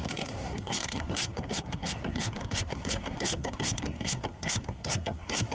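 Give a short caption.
Ratchet wrench clicking in quick, uneven runs as the accelerator pedal's mounting screws are tightened.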